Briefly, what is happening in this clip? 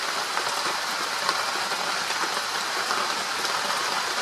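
Steady heavy rain falling, an even hiss with many small drop taps scattered through it.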